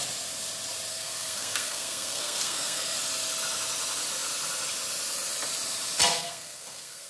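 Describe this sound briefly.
Hot-foil edge gilding machine running with a steady hiss.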